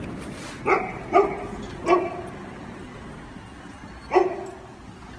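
A dog barking: five short single barks, the first three close together and the last two after a pause of about two seconds.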